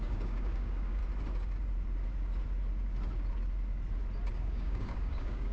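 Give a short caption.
Cabin noise of a moving bus: its Hyundai diesel engine's steady low rumble under road noise, with scattered small clicks and rattles from the body.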